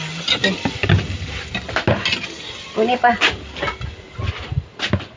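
Metal ladle stirring in a cooking pot, knocking and scraping against its sides in irregular clinks.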